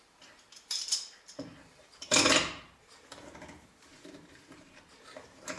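Steel F-clamps being fitted and tightened on a woodworking glue-up: scattered metal clinks and knocks, with one louder scraping clatter about two seconds in.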